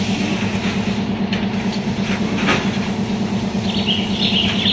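A steady low machine hum, like a motor or engine running, with a couple of light clicks. A brief high chirping comes near the end.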